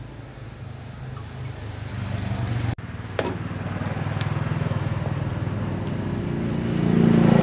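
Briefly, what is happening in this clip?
A motorcycle engine running.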